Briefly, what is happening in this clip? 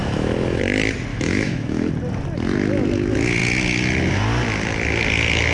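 Yamaha Raptor 700 quad's single-cylinder four-stroke engine running under way, its pitch rising and falling over and over as the throttle opens and closes and it shifts gears.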